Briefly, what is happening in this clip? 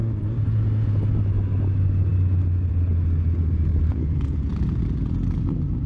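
Motorcycle engine heard from on board while riding, over steady road and wind noise.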